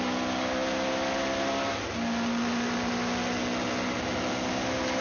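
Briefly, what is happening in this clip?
Sunbeam Lotus's 2.2-litre Lotus four-cylinder engine under full racing load, heard inside the car.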